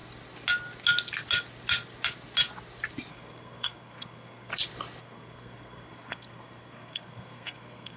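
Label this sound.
fork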